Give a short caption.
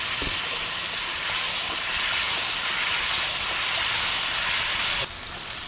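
Hot masala sizzling and hissing in a kadhai as water is poured in for the gravy. The hiss is steady and loud.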